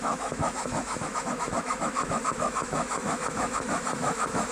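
Honeybees of a shaken-out colony buzzing in a crowd around the beekeeper, a rapid pulsing of several beats a second.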